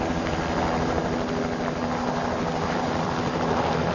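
Helicopter running at full power close by as it lifts off, its rotor blades beating rapidly over a steady engine drone.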